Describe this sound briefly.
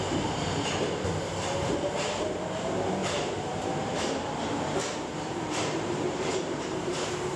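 A Tokyo Metro Marunouchi Line subway train moving along a station platform. Its motor whine rises in pitch as it gathers speed, over a steady rumble and repeated wheel clicks on the rail joints.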